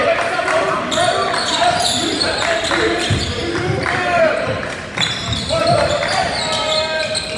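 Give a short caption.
A basketball bouncing on a hardwood gym floor during live play, with the hollow echo of a large gym.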